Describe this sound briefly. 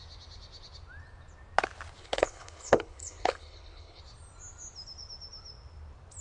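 Forest birds singing, with several falling whistles and a short trill.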